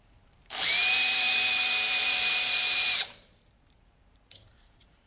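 Power drill running in one steady whine of about two and a half seconds, spinning up quickly and stopping cleanly, as the drill bit marks the second mounting hole for the actuator. A short click follows about a second later.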